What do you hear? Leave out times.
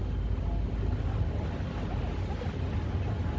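Steady low rumble of a tour boat's engine under an even haze of wind and water noise.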